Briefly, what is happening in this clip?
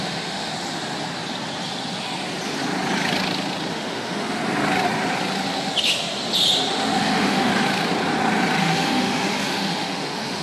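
Small go-kart engines buzzing as karts lap a track inside a large hall, their pitch rising and falling as they accelerate and pass.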